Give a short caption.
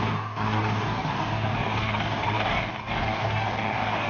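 South African Air Force Oryx transport helicopter running close by as it flies in low and settles into a hover for fast-roping.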